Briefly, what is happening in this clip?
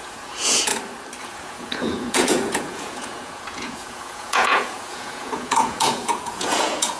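Irregular small clicks and knocks as an Allen key turns out the screws of a Braillo embosser's plastic pin guide, with the loose metal screws tapped down onto a wooden workbench.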